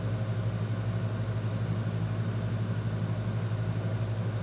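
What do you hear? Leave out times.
Steady electrical hum with a fan-like drone from the welding setup.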